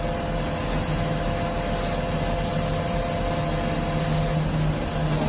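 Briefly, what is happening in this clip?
XCMG QY25K5A truck crane's diesel engine and hydraulics running steadily.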